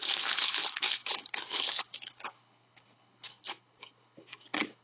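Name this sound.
card pack wrapper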